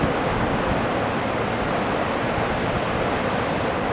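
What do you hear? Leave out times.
Steady rushing noise of ocean surf on a beach, with wind across the microphone.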